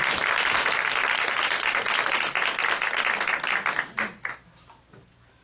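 A small audience applauding, with dense clapping that thins out and dies away about four seconds in.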